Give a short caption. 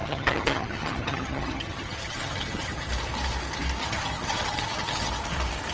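Tap water running into a plastic basin of leafy greens in a stainless steel sink.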